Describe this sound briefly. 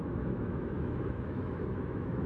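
FedEx Airbus A300-600 freighter taking off.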